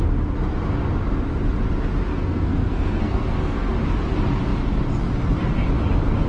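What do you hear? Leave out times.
Interior of an articulated city transit vehicle under way: a steady low running rumble with a faint whine that glides up and down in pitch.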